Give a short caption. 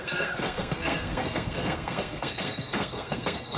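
MBTA commuter rail train rolling into the station, growing steadily louder as it nears. Wheels click over the rail joints.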